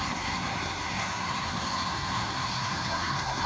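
Massey Ferguson 385 tractor's four-cylinder diesel engine running steadily, pulling a potato digger through the field.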